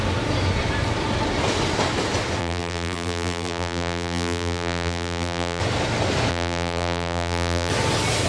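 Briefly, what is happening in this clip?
Approaching Union Pacific freight train: its diesel locomotives running with a steady low rumble while the wheels click over the rails, growing nearer.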